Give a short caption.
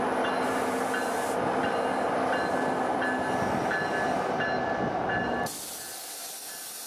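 NJ Transit locomotive's horn, an uploader-tagged K5LA, sounding in several blasts.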